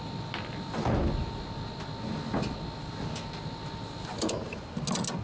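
Knocks and thumps as a wooden subwoofer box is shifted against a pickup truck bed, the loudest a single knock a little over half a second in. Near the end comes a quick run of sharp clicks as a ratchet strap around the box is worked.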